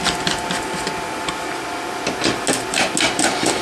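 A screwdriver snugging up a screw on a Milescraft track saw guide plate fitted to a circular saw. There are a few light clicks, then a quick run of sharp clicks and taps about two seconds in.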